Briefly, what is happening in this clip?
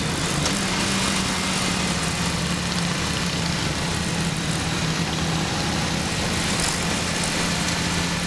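Motorcycle engine running steadily at road speed, heard from the bike being ridden, with wind noise over the microphone.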